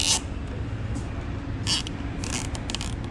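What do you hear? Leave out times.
Nylon zip tie being threaded and pulled through its ratchet head in several short zips and clicks.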